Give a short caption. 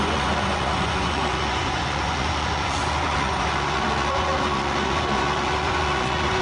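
A crane's engine running steadily during a lift, a constant drone with no change in pace.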